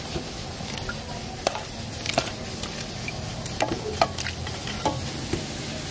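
Shakarpara dough pieces being tipped into hot oil for deep-frying: the oil sizzles steadily, with scattered sharp clicks and knocks as the pieces go in. From about five and a half seconds in, only the even sizzle of frying remains.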